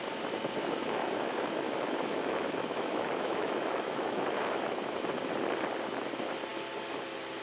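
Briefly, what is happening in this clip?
Motorboat engine running at a steady speed.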